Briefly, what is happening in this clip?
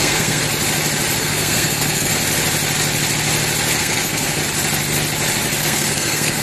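Band sawmill running steadily, its blade sawing lengthwise through a long timber beam over the even drone of the mill's motor.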